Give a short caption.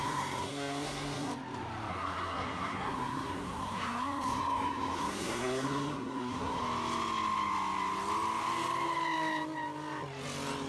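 Drift cars sliding through the corners: the engines rev up and down over and over as the throttle is worked, at times more than one engine at once. Tires squeal in a steady high screech throughout.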